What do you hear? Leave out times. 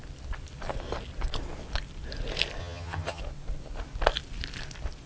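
A person biting into and chewing a chicken wrap, with wet mouth smacks and soft crunches at irregular moments.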